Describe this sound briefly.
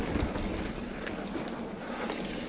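Wind buffeting the microphone over the rumble of a mountain bike rolling along a dirt trail, with scattered small clicks and rattles.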